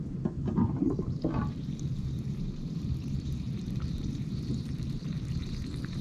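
A slow-cooker lid handled and lifted with a few light knocks, then the roast's cooking liquid bubbling steadily at a simmer inside the crock pot.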